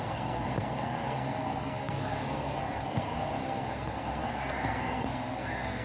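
A basketball knocking on a hard outdoor court, single sharp hits about a second apart (the loudest about half a second in), over a steady background hum.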